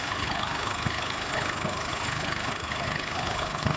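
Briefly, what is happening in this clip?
Emergency vehicle siren wailing: it holds, falls, climbs back, holds again.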